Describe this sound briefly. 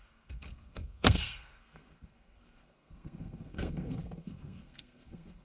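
Pneumatic framing nailer firing nails into 2x4 wall studs.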